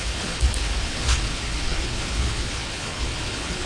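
A few sharp computer mouse clicks, a pair about half a second in and another about a second later, with a few soft low thumps over faint room noise.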